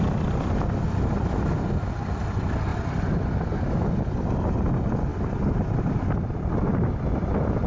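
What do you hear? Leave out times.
Swaraj diesel tractor engine running steadily while it drives a rotavator through a flooded paddy field.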